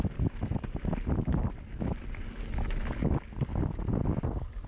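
Bicycle riding down a rough dirt forest trail: wind buffeting the microphone as a steady rumble, with frequent irregular knocks and rattles from the bike jolting over the bumps.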